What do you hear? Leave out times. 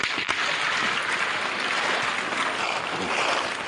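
Parang (machete) chopping at the base of a slender tree trunk.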